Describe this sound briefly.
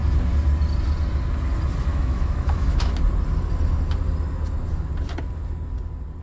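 Boat's outboard motor running steadily at constant speed.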